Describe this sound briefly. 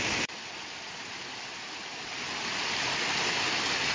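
Shallow mountain stream rushing and splashing over rocks in small cascades, a steady rush of water.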